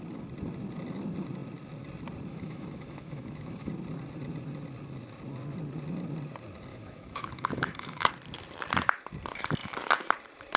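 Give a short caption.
Ice crampons crunching on ice and frozen snow, step by step.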